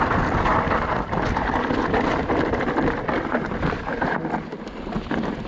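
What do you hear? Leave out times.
Mountain bike rolling down a rocky dirt trail, heard from a camera mounted on the rider: a steady rough rumble of tyres over stones and the bike rattling.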